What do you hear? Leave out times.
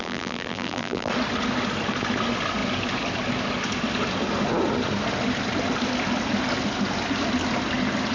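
Water from an artificial rock waterfall spilling into a shallow pool: a steady trickling splash, with a few brief clicks.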